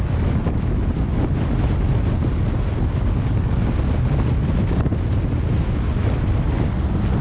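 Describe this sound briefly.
Steady wind noise buffeting the microphone on a moving car, over the rumble of road and tyre noise.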